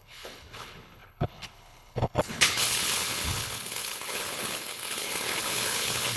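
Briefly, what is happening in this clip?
Electric arc welding.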